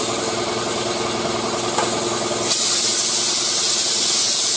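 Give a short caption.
Compressed-air paint spray gun (3M Performance gun, 1.4 mm tip at about 15–19 psi) hissing steadily as it sprays automotive paint. The hiss drops out briefly a few times as the trigger is let off between passes, over a steady low hum.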